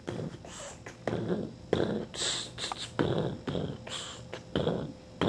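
A person beatboxing: short mouth-made bass thumps and hissing snare-like bursts, about two a second, in an uneven rhythm.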